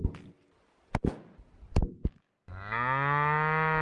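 Several sharp rifle shots in the first two seconds, the loudest sounds here, then a cow moos once: a long call of about a second and a half that drops away at the end.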